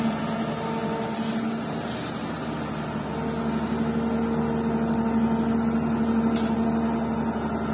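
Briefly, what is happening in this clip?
Komatsu PC200 hydraulic excavator's diesel engine running under working load as it digs and swings a bucket of fill.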